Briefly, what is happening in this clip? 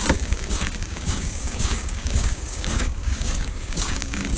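Footsteps on a frosted wooden jetty: irregular knocks and crunches of boots on the boards, with tackle rattling and a steady low rumble on the microphone.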